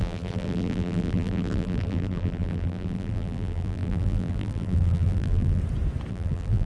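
Wind buffeting the microphone: a low, gusty rumble that swells and eases, stronger toward the end.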